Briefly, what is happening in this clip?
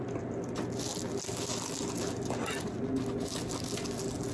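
Flaky croissant crust crackling and tearing as it is pulled apart by hand.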